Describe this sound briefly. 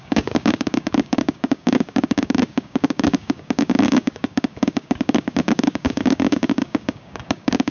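Daytime aerial fireworks by Gioiese Fireworks bursting overhead.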